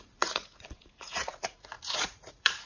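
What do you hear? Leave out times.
Hand-worked slime being squeezed and pulled apart, giving runs of sticky pops and clicks.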